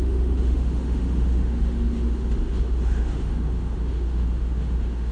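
A steady low rumble with a faint hum over it, unchanging throughout.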